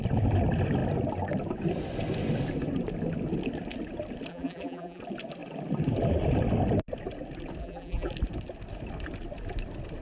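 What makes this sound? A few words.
underwater bubbles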